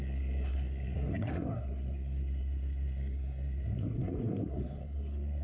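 Underwater recording of a steady low mechanical drone made of several held low tones, from a motor carried through the water. Two spells of crackling and gurgling come through it, one about one and a half seconds in and a longer one between three and a half and four and a half seconds in.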